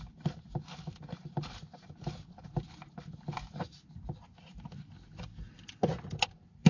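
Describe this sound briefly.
Screwdriver working at the rusted mounting screws of an old SHURflo RV water pump. Light clicks and taps of metal on metal come first.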